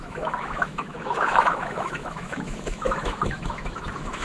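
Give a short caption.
Geese honking and calling in short, irregular calls over small waves lapping and trickling against the canoe's hull.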